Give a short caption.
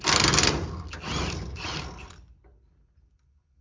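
Cordless power tool running in a few short bursts on a truck's hood pivot pin, working the pin and its worn bushing loose.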